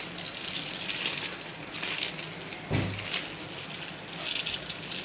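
Butter paper rustling and crinkling as hands roll it tightly around a filled roti roll, with a soft thump about three seconds in.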